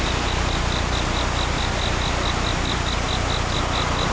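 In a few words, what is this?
insect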